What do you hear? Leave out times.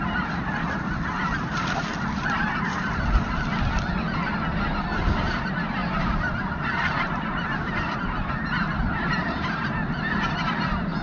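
A huge flock of snow geese calling without a break: a dense, steady din of many overlapping honks. Now and then there is a brief close rustle of dry grass.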